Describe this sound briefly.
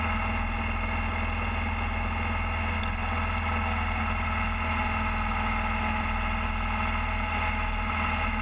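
Motorcycle engine running steadily while cruising at highway speed, with an even, unchanging drone.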